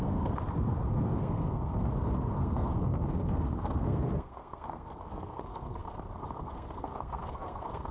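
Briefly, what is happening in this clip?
Fat-tyre tandem bicycle rolling over a rough gravel trail: tyres crunching on stones and the bike rattling, under wind noise on the microphone.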